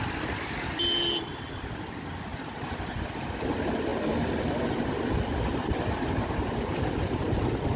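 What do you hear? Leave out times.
Vehicles moving slowly past in a line, with car horns tooting several times.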